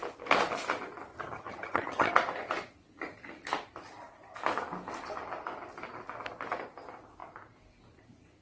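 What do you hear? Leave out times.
Small balls rolling and rattling around plastic ball-track cat toys as kittens bat at them.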